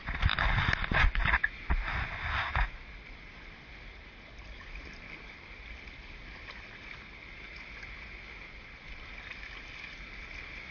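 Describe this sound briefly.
Sea kayak moving over choppy water.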